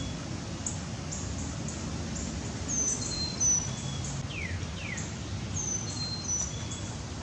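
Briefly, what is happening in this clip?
Outdoor woodland ambience in three cut sections.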